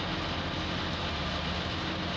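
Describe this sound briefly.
Kobelco 200 excavator's diesel engine running steadily under load while its bucket tears into burnt wooden framing, with wood splintering and cracking throughout and a few sharper cracks.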